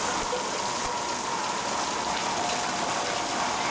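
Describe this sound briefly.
Steady rain falling, an even hiss of drops that holds without a break.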